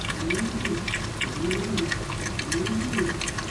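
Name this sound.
badger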